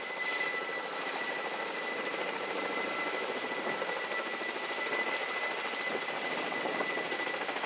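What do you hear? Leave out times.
Kamov Ka-32A helicopter hovering low and settling onto the pad, its coaxial contra-rotating rotors and twin turboshaft engines running loud and steady, with a high steady turbine whine over the rotor noise.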